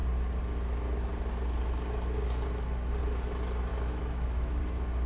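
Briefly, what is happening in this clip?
Steady low hum with faint background noise from an open microphone while no one speaks.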